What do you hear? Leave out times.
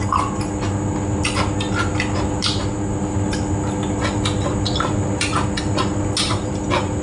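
Eating sounds: chopsticks and a metal spoon clicking and tapping irregularly against a stainless steel rice bowl and ceramic dishes, with chewing, over a steady faint hum.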